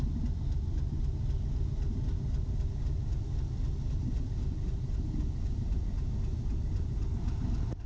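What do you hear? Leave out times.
Metre-gauge ALCO diesel locomotive's engine running steadily as the single locomotive rolls slowly past.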